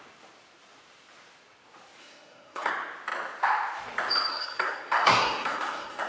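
Table tennis rally: the ball clicking off the table and the bats in turn, two to three sharp hits a second, each with a short echo. It starts about three seconds in, after a quiet pause between points.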